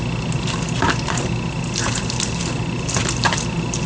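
Plastic knife and fork cutting through chicken pasta in a plastic takeout bowl: faint scattered scrapes and clicks, with a sharper click about a second in.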